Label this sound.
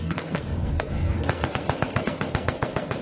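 machine gun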